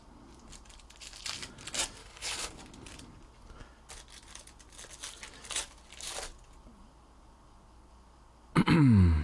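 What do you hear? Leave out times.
Foil trading-card packs being torn open and the cards shuffled by hand: faint crinkling tears and rustles scattered throughout.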